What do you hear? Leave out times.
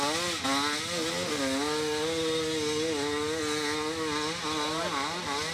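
A trail motorcycle's engine revving hard under load while climbing a steep dirt hill, its pitch rising and falling rapidly as the throttle is worked.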